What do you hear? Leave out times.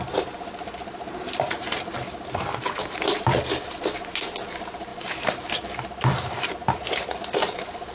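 Slime being pulled from a plastic cup and kneaded by hand: irregular sticky squelches, small pops and clicks as it stretches, tears and folds.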